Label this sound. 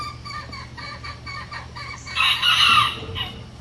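chicken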